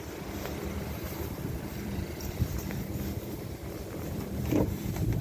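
Rear door of a 2020 Lincoln Nautilus SUV being opened: two sharp clicks of the handle and latch, under a second apart, near the end, over steady low background noise.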